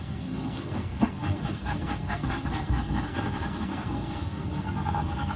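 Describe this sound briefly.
Graphite pencil scratching on paper in rapid, short, repeated hatching strokes, stopping briefly a few times.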